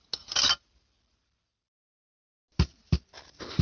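Crispy batter-fried oyster mushrooms rustling and scraping briefly in a wire-mesh strainer, followed a couple of seconds later by a few light knocks and taps.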